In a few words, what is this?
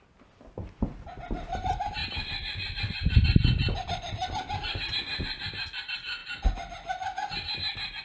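laugh box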